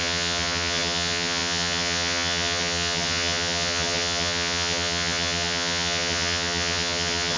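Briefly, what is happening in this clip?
VAZ-2109's four-cylinder petrol engine idling steadily while warming up, heard close up from inside the engine bay.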